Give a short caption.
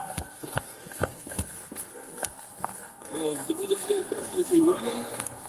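Rhythmic running footsteps and jostling gear picked up by a police body-worn camera during a foot chase, with indistinct voices in between.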